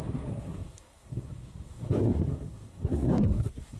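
Wind buffeting the microphone in gusts: an irregular low rumble that swells and drops, strongest about two seconds in and again shortly before the end.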